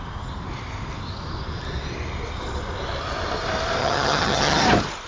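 Arrma Outcast 8S RC truck's brushless motor, an 1100kV motor on a Hobbywing Max5 G2 ESC, whining under throttle with tyre noise on dirt. The whine grows louder and climbs slightly in pitch, then cuts off abruptly about four and a half seconds in as the throttle is let off.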